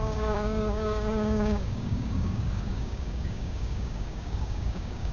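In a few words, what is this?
cricket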